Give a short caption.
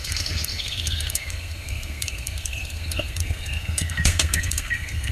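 Wood campfire crackling.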